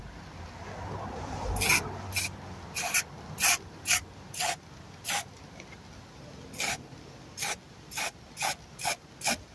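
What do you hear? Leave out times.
Aerosol spray-paint can hissing.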